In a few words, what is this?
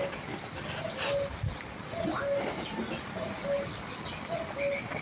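animal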